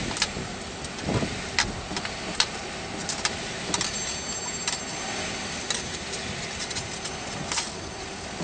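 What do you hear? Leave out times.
Wire being handled and bent by hand on a plywood tabletop: scattered clicks and light metallic clinks.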